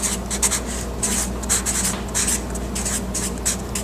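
Felt-tip marker writing letters on a sheet of paper: a quick run of short, faint strokes, one after another.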